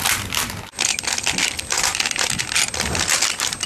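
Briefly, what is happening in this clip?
Rubik's cubes being twisted fast by hand: a rapid, irregular clatter of plastic layers clicking as they turn.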